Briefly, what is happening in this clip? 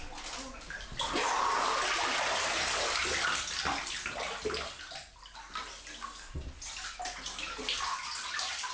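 Water and ice cubes sloshing and splashing in a bathtub as a person stands up out of an ice bath and shifts his feet in the icy water.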